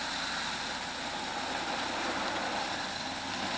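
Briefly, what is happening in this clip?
Four-wheel-drive vehicle's engine running steadily at low speed as it crawls over sandy off-road ground.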